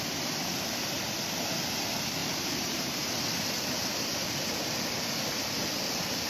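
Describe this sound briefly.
Swollen, muddy floodwater pouring over a low dam in a loud, steady rush, the river running in flood.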